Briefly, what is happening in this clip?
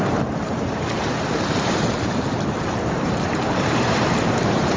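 Steady rushing of wind on the microphone and river water, with a low steady hum underneath from the passing bulk-carrier lake freighter.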